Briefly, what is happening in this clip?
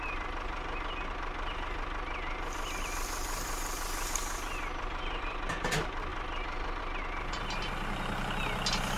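Tractor engine running steadily.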